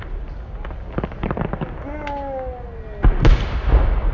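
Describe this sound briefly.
Aerial fireworks shells bursting.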